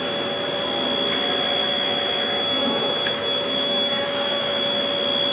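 Steady electrical hum and whine of operating-room equipment: two constant pitched tones, one low and one high, over a steady background hiss, with a faint click about three and a half seconds in.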